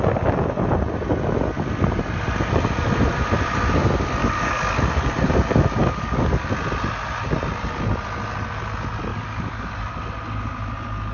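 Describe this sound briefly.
John Deere 280 skid steer's 4.5-litre four-cylinder Powertech diesel running as the machine drives and turns, with a steady whine over the engine.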